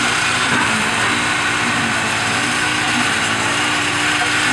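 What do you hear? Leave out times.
Concrete mixer truck's diesel engine running steadily while its drum turns, discharging concrete down the chute.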